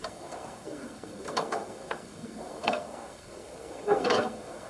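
Homemade slap-shifter lever on a Craftsman riding mower being wiggled back and forth by hand, clicking and clunking a few times in its loose ball-joint mount, which has about a quarter inch of play.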